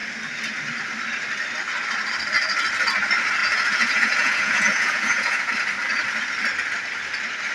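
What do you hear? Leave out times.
Battery-powered motorized toy train engines whirring steadily as they pull their cars around a plastic track. The whir swells and fades slowly as the trains move nearer and farther.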